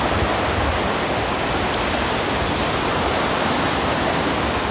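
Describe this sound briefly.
Steady rush of small waves breaking along a sandy beach.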